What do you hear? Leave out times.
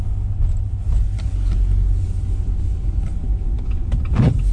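A steady low rumble.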